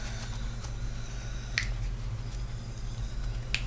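A steady low hum with two short, sharp clicks about two seconds apart.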